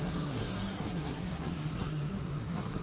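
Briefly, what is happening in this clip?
Motorcycle engine running hard at a steady, sustained speed, its pitch holding nearly level, with wind and road noise over it.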